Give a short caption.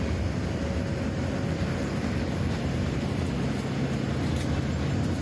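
A steady, loud, low rumble of a running vehicle, with no break or change in level.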